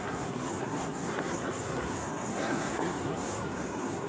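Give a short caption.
A duster wiping marker ink off a whiteboard: a continuous rubbing of repeated back-and-forth strokes.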